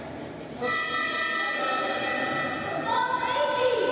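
A horn sounding loudly in a gym: one steady note held for about two seconds, then a second note at a different pitch. A brief high whistle-like tone comes just before it.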